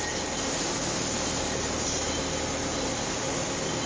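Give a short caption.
Richpeace automatic pattern sewing machine running, under a steady mechanical din of other garment-factory machines.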